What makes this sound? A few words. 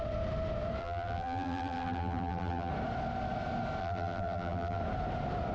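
drone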